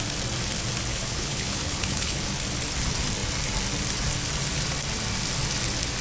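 Steady hiss of rain falling, mixed with fish and wine simmering in cast iron skillets on a gas grill, with faint scattered crackles.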